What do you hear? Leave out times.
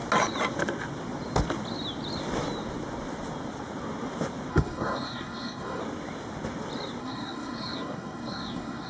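Steel shovel working soil around the base of a fence post: scraping and digging, with a few sharp knocks.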